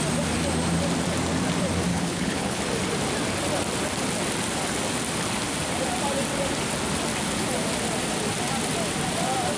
Plaza de Armas de Lima, Perú. Main square
Lima District, Peru, 18 July 2011